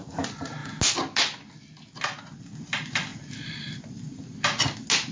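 Metal skewers clicking and knocking against an iron asador frame as they are pushed through a raw beef flank: a string of irregular sharp clicks, the loudest about half a second in.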